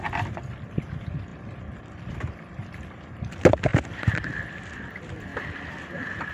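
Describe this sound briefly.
Wind and lapping water around a bamboo fishing platform at sea.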